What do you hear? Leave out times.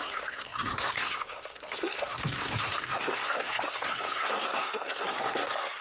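Water splashing and dripping as a wet mesh fish trap full of live catfish is handled and the fish are grabbed.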